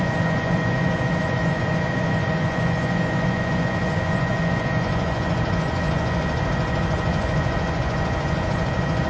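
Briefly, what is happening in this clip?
Helicopter engine and rotor drone, a steady hum with several held tones.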